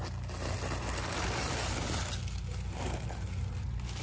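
Tissue paper crinkling and rustling as hands unfold its layers inside a cardboard box, with irregular crackles that are loudest around two seconds in.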